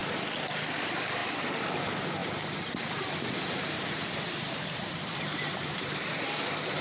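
Small sea waves washing and lapping among the rocks of a rocky shore: a steady hiss of surf and running water, with one brief sharp click about three seconds in.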